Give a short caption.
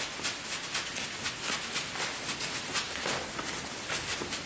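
Two people scuffling: irregular rustles, shuffles and light knocks from clothing, bodies and feet as they grapple and push each other.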